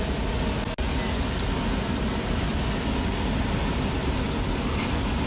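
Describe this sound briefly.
Carrier air handler's ECM blower motor running steadily with its blower compartment open, a steady rush of air with a low hum. It is pulling in air straight from the crawl space, which loads it more than with the door closed.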